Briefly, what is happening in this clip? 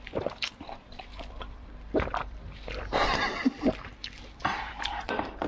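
Close-miked mouth sounds of someone sipping and slurping tea from a glass cup, with small wet clicks of swallowing and chewing.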